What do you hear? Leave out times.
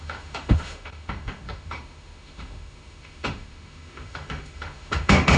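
Wooden spoon knocking and scraping against a stainless steel cooking pot as chopped tomatoes are added and stirred in.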